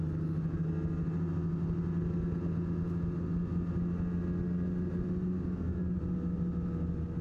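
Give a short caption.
Snowmobile engine running at a steady cruising speed, heard from the rider's seat, its pitch holding even throughout.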